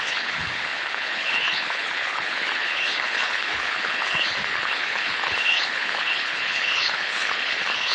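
Steady outdoor chorus of small chirping animals: short high trills repeat every second or so over a constant hiss, coming more often near the end.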